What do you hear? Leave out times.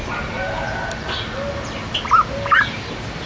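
Birds chirping and peeping in short scattered calls, some in quick high trills.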